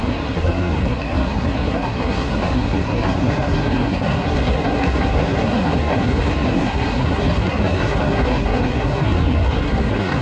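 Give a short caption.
Freight train rolling past.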